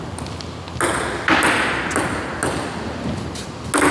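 A table tennis ball bouncing on a hard surface before a serve: five sharp ticks roughly half a second apart, each with a short ring.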